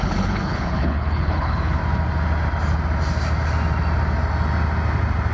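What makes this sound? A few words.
truck engine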